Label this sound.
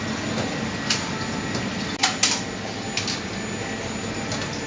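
room noise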